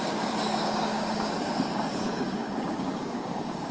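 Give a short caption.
Loaded Kenworth log truck's diesel engine pulling away, its steady engine note fading slowly as the truck drives off into the distance.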